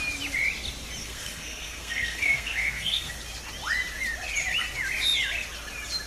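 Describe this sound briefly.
Birds chirping and singing in a background nature ambience: many short rising and falling calls from several birds, over a steady low hum.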